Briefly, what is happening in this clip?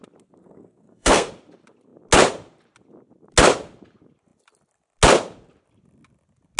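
Zenith Z-43P, an HK93 clone, firing .223 rounds in single semi-automatic shots.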